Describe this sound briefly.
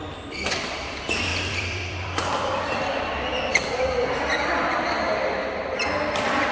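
Badminton rackets striking a shuttlecock in a large echoing hall: about five sharp cracks at uneven spacing, over a low steady hum.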